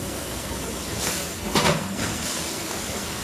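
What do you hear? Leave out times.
Automatic packaging machine running in a factory workshop: a steady mechanical noise.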